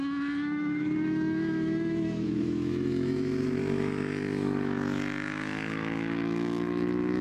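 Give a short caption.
Racing motorcycles, a sport bike and a supermoto among them, passing one after another through a turn. Their engine notes overlap, the pitch falling as they slow into the corner and rising again as they accelerate out.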